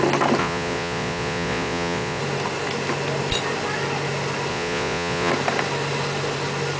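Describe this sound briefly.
Steady low hum of machinery running at a septic tank repair, with intermittent knocks and clatter from the work.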